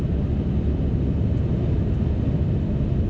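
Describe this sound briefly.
Steady low drone of road and engine noise from a car driving at a constant speed, heard from inside the cabin.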